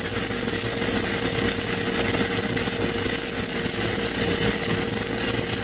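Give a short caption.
Stick (shielded metal arc) welding arc burning a 1/8-inch Hobart hard-surfacing electrode on DC electrode negative while laying a hardfacing bead: a steady high hiss.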